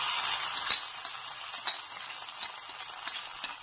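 A metal spoon scraping thick fish-and-tamarind-leaf paste out of a bowl over a steady hiss, with two sharp clinks of spoon on bowl about a second apart.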